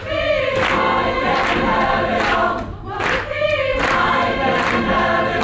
cologne, filmhaus, filmhaus choir
first performance of the cologne based filmhaus choir conducted by guido preuss - recording 02
soundmap nrw - social ambiences and topographic field recordings